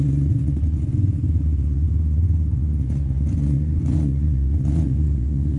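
Keeway V250fi's 250 cc V-twin engine idling steadily, a low even note from the exhaust.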